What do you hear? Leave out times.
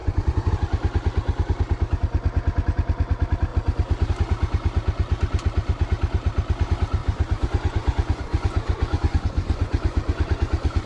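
Enduro motorcycle engine running at low revs with an even, pulsing beat.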